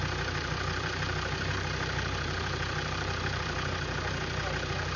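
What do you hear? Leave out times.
4x4 engine idling steadily with a low hum as an off-road vehicle crawls slowly down a rocky track.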